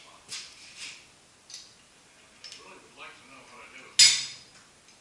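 Metal pieces being handled and set down on a machine's table, with light clinks and knocks and one loud, sharp metal clank that rings briefly about four seconds in.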